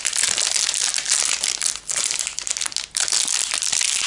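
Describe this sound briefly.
Thin plastic film wrapper on a bar of soap being crinkled and torn open by hand.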